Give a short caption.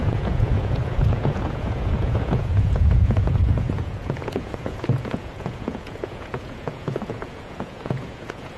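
Heavy rain falling steadily on a plastic tarp and the surrounding forest, with many close drop impacts.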